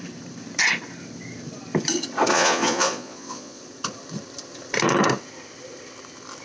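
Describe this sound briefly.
Kitchen knife knocking and scraping on a countertop while ripe bananas are cut and peeled by hand: scattered sharp knocks, with several short bursts of scraping and rubbing.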